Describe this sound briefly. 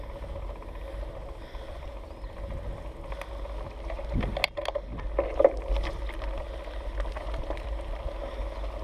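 Mountain bike riding uphill on concrete, its knobby tyres rolling with a steady rumble and hum on the bike-mounted camera's microphone.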